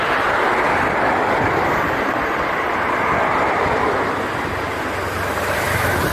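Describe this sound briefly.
Gale-force wind gusting, swelling and fading several times, with wind buffeting the microphone.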